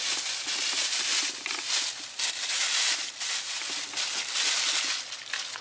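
Thin plastic shopping bag rustling and crinkling as a boxed item is pulled out of it, with a knock near the end.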